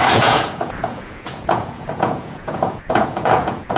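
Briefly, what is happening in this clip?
A felt-tip marker drawing on paper.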